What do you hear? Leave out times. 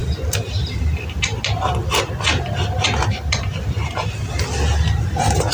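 Handling noise from a cardboard box as wires and parts are pulled out of it.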